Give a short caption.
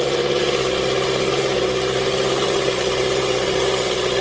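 Mahindra SX90 backhoe loader's diesel engine running steadily under load while pushing sand with its front bucket.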